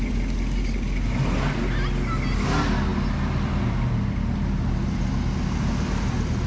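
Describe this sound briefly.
Several classic and sports cars' engines running at low revs as they pull away.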